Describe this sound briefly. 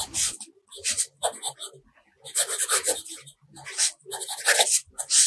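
Broad-nib fountain pen writing cursive on steno notebook paper: faint, quick scratches of the nib in short strokes with brief pauses between words.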